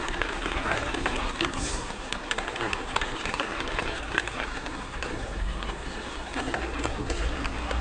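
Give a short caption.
Hardtail mountain bike rolling over a forest trail: continuous tyre noise on dirt and gravel with frequent rattling clicks from the bike.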